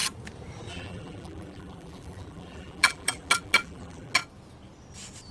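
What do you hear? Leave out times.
Steel brick trowel clinking and scraping against red brick as mortar is struck off a freshly laid course and the bricks are tapped into line.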